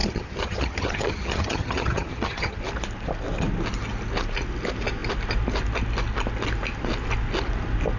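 Two people biting and chewing doner kebab wraps close to the microphone: an irregular run of small wet mouth clicks and crunches from the crunchy vegetables in the filling.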